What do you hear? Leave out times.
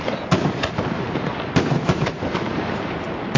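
Aerial firework shells bursting in a rapid barrage.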